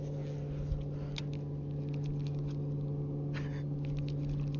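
Steady motor hum from the bass boat, with a few faint sharp clicks from the rod and baitcasting reel as a jerkbait is worked.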